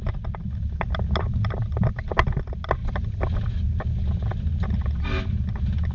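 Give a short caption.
Inside the cabin of a vehicle driven fast on a rough dirt road: a steady low rumble of engine and tyres, broken by frequent short knocks and rattles as it hits bumps.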